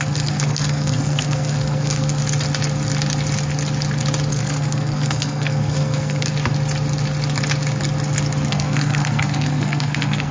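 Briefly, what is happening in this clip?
Chicken pieces sizzling and crackling as they fry in oil in a nonstick pan, with many small pops over a steady low hum.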